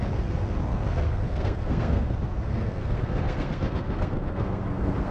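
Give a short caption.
Helicopter in flight heard from its open doorway: a steady engine and rotor drone with a few low tones, under heavy wind buffeting the microphone.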